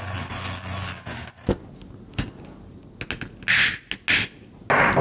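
A Proxxon mini rotary tool whines at high speed for about a second and a half, cutting into the seam of a sealed plastic case. Then a screwdriver prying the case open gives scattered sharp clicks and short cracking noises, with a stronger one near the end.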